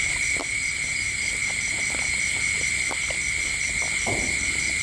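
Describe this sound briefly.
Night insects, crickets among them, calling steadily.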